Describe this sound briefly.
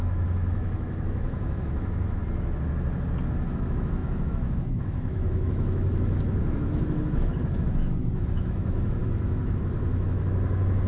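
Scania R520's V8 diesel engine running as the truck drives, heard from inside the cab as a steady low drone.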